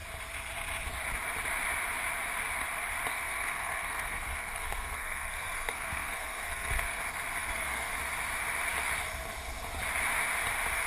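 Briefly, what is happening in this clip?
Wind rushing over a GoPro's microphone on a moving bicycle, with low, uneven buffeting rumble.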